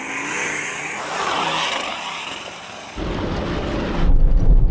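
A modified VW Touareg's tuned 5-litre V10 diesel revs hard under load up a steep dirt climb, its pitch rising about a second in. About three seconds in it turns much louder: a deep exhaust rumble with tyre noise, heard up close.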